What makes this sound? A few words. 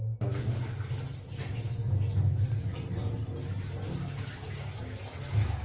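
stirring curry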